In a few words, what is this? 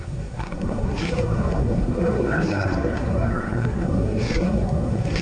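engine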